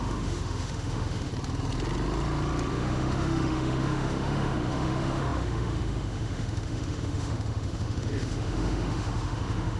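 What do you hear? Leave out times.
Honda three-wheeler's single-cylinder engine running steadily at low speed while riding over a rough wooded trail.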